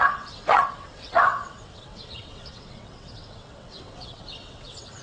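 A dog barking four times in quick succession, about two barks a second, over steady birdsong chirping.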